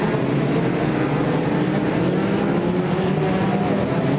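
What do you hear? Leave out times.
Several winged oval-racing stock cars at racing speed, their engines running together in a loud, continuous mix whose pitches keep wavering up and down as the cars lap the dirt track.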